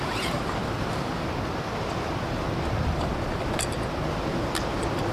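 Steady low outdoor rumble, with two light clicks about four and five seconds in.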